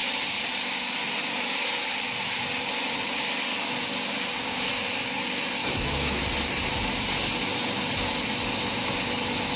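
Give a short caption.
Pork and shrimp paste sizzling steadily in a frying pan as a spatula stirs them.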